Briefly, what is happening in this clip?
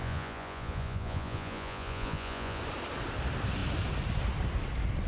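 Small waves breaking and washing up on a sandy beach, with wind buffeting the microphone in a steady low rumble.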